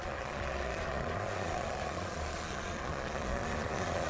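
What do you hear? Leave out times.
Ashok Leyland tipper truck's diesel engine working as the truck moves over a rough haul road, its pitch rising and falling and growing louder as it comes close.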